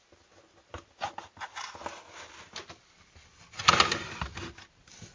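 Black plastic Bostitch drill-bit case being handled and opened: a sharp click at the start, then scattered clicks and scrapes, and a louder plastic clatter about three and a half seconds in.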